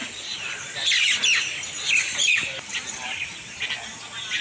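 Songbirds chirping, with clusters of short, high, downward-sweeping calls about a second in and again around two and a half seconds in.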